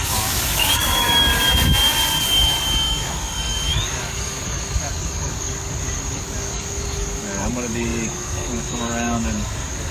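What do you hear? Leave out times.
Steady high chorus of crickets, with wind rumbling on the microphone. Over it runs the thin high whine of the E-flite Draco RC plane's electric motor and propeller in flight.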